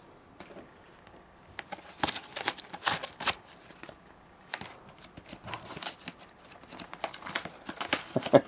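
Cardboard card pack being torn open along its perforated strip, with paper crackling and rustling. The run of short, sharp tearing crackles starts about one and a half seconds in.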